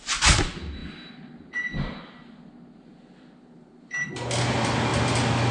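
Over-the-range microwave: a knock about half a second in, then two short control-panel beeps as its buttons are pressed, and near the end it switches on and runs with a steady hum and fan noise.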